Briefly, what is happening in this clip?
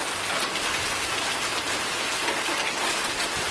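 Heavy rain mixed with hail falling on gravel and wet dirt: a steady, dense hiss made of many small hits.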